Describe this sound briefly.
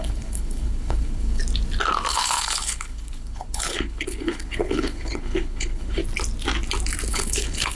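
Close-miked biting and chewing of a crisp fried pastry pocket: many short crunches and clicks in quick succession.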